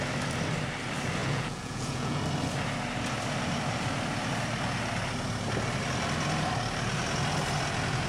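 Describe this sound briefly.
Mitsubishi Challenger 4x4's engine running steadily at low revs as the vehicle crawls over rock.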